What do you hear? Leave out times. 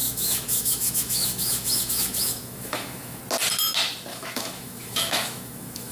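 Quick brushing strokes of a toothbrush on a bare aluminum part, with high little squeaks.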